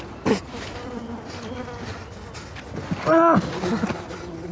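A man's short strained cry, loud and brief, about two-thirds of the way in, dropping in pitch as it ends. Faint rustling and a soft knock just before half a second in come from his movement.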